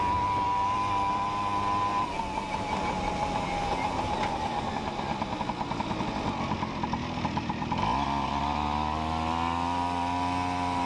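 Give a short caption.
Tomos Targa moped's small two-stroke single-cylinder engine running under way, its pitch rising and falling with the throttle.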